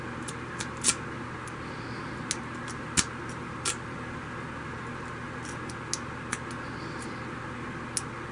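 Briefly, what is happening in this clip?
A homemade snake pick and tension wrench scrape and click irregularly inside a brass Sesamee pin-tumbler padlock as the pins are set under heavy tension.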